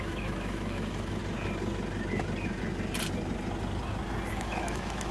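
Game-drive vehicle's engine running with a steady low hum as it creeps along slowly. A brief hiss about three seconds in.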